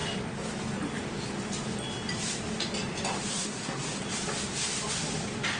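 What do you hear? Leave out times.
Steady city street noise.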